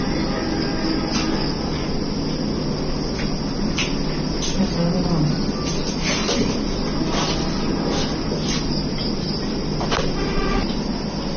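Steady high chirring of crickets, with faint soft sounds of a hand mixing rice in a metal bowl and one sharp click about two-thirds of the way through.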